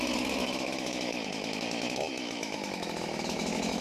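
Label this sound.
chainsaw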